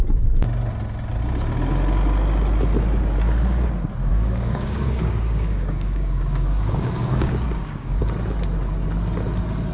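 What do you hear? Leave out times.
Mitsubishi Pajero Sport's common-rail diesel engine running at low revs while driving off-road, its note rising and falling with the throttle.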